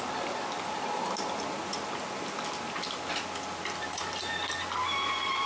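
A paintbrush held against a PVC sheet spinning on a turntable: faint, irregular ticks and clicks, with a few short squeaks and a sharper click near the end.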